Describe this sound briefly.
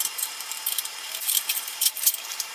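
Rapid, irregular clicking, clinking and scraping of hand tools and small metal and plastic parts as a stereo system is taken apart, with scissors working at wiring on a steel chassis and circuit board.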